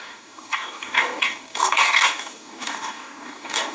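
A few irregular, faint plastic clicks and scrapes as fingers pick and tug at the sharpener fitted in the end of a plastic pencil box; the sharpener is stuck and won't pull out.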